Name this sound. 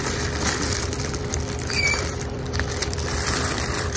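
plastic packaging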